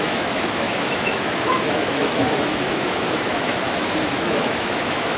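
Tropical rain falling steadily on rainforest foliage: an even hiss with a few scattered drop taps.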